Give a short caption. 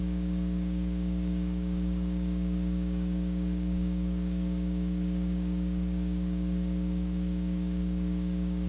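Steady electrical mains hum with a buzz of its overtones over faint hiss, unchanging throughout; the old film itself carries no sound.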